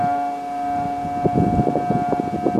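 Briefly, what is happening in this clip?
A ship's horn sounding one long, steady blast, with wind gusting on the microphone over it.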